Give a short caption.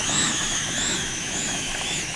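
90 mm electric ducted fan of an RC jet running at high power on its takeoff roll.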